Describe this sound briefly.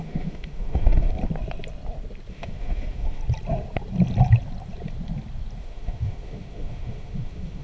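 Muffled underwater water noise heard through a camera's waterproof housing: a low, uneven rumble with surges as the diver swims.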